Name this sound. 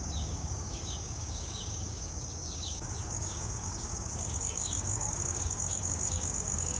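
insects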